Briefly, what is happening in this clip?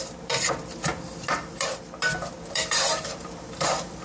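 Wooden spoon stirring diced onions in a saucepan, with many quick scrapes and knocks against the pan, while the onions sizzle in hot oil.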